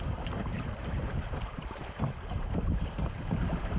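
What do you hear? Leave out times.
Water splashing and rushing against an inflatable packraft as it moves through choppy, faster-flowing water, with wind buffeting the microphone.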